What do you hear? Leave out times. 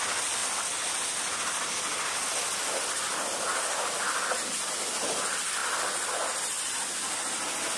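Pressure washer jet spraying water at a 1/5-scale gas RC buggy's chassis and knobby tyres and the concrete floor.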